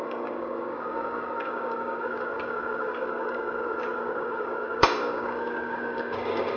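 Electric stand mixer running on low speed, its flat paddle mixing flour into a butter batter in a glass bowl: a steady motor hum with several steady tones. A single sharp knock about five seconds in.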